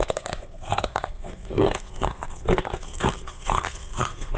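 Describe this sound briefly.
Close-miked ice eating: thin sheets of clear ice and crushed ice bitten and chewed, cracking between the teeth in many sharp, closely spaced crunches.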